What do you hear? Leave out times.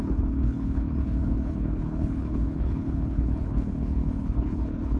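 Engine Alliance GP7200 turbofans of an Airbus A380 running steadily at raised power, heard inside the cabin: a loud low rumble with several steady droning tones.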